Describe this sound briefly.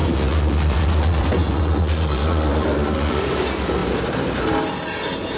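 Diesel freight locomotives pulling a train of grain hopper cars slowly past.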